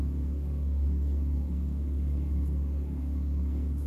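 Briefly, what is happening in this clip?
Steady low hum with no change in pitch.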